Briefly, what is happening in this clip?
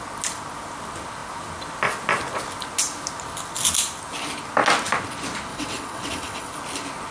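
Crunchy corn cheese curls being bitten and chewed: a scattering of short, sharp crunches.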